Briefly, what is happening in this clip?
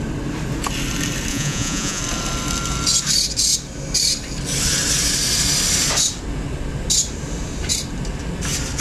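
Remote-control John Deere 6920 toy tractor pulling a dump wagon: its small electric drive motor and gearing whirring steadily, with many small clicks.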